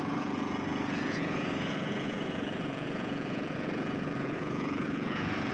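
Small single-cylinder engine running steadily, driving a sugarcane juice crusher as cane is fed through the rollers.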